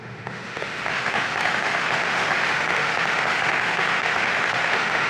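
Audience applauding: the clapping swells in about half a second in and holds steady as a dense patter of many hands.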